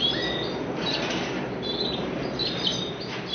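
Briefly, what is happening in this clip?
Canaries chirping: many short, high chirps overlapping one another, with a few faint clicks among them.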